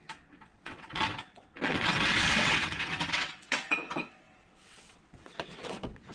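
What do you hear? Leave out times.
Metal tools and wheel hardware clinking and knocking during wheel fitting on a car.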